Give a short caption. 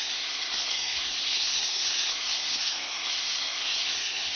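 Kitfort KT-575 upright wet-cleaning vacuum running steadily with its steam on as it is pushed over a rug. Something rattles inside it, which the owner takes for debris it has picked up.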